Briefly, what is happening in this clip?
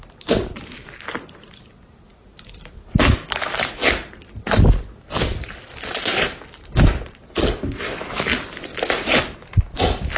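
Hands kneading, squeezing and stretching thick glossy slime, making irregular sticky crackles, clicks and pops, with two short pauses.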